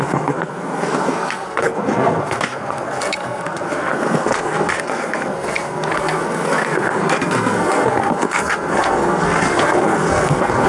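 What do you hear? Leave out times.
Skateboard wheels rolling on smooth concrete, with repeated sharp clacks of the board's tail popping and the board landing during flatground tricks.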